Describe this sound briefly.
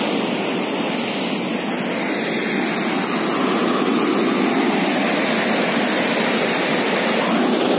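Muddy floodwater rushing and churning along a concrete channel wall: a loud, steady rushing of a torrent in spate.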